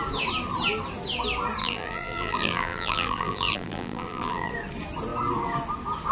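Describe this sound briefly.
Chickens clucking over a chorus of caged zebra doves (perkutut) cooing.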